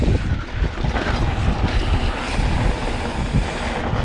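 Wind rushing over the camera microphone on a Polygon Siskiu T8 mountain bike descending a rough dirt trail, mixed with the steady rattle and small knocks of the bike and tyres over the ruts and bumps.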